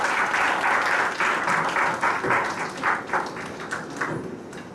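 Audience applauding, dense at first, then thinning to scattered claps that die away about four seconds in.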